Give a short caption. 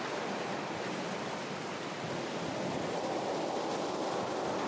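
Sea surf.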